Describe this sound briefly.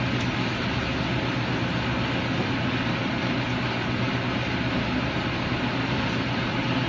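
A steady low mechanical hum under an even rushing noise, unchanging throughout.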